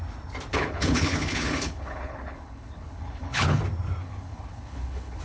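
Handling and rummaging noises in the workshop: a scraping rustle lasting about a second, then a single sharp thud about three and a half seconds in, over a low steady hum.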